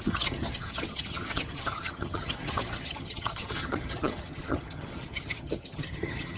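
Labrador puppies moving about on concrete: faint scattered clicks and scuffs of small paws, and a puppy chewing on a leather work boot. The sharpest click comes about four seconds in.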